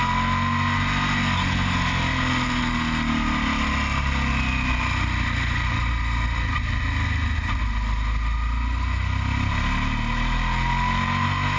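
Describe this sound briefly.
Yamaha TDM 900's parallel-twin engine pulling through a run of bends, its revs rising and falling several times, over a heavy rumble of wind noise.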